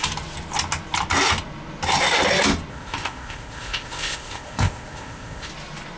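Handling noises at a stopped wood lathe: irregular rubbing and scraping, with one sharp click a little before five seconds, as a glued resin-and-wood blank on a waste block is fitted onto the headstock spindle.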